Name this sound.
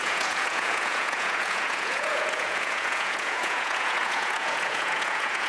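audience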